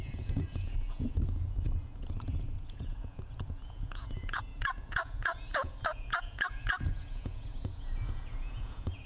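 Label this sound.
wild turkey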